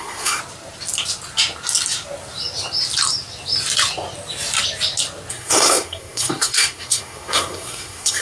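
Eating by hand: fingers scraping the last food off a plastic plate, with scattered small clicks and mouth smacks of chewing. A louder click comes about five and a half seconds in and a sharp one about a second later.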